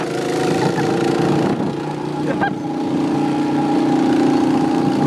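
Small go-kart engine running steadily at speed, with a rushing noise over it as the kart moves.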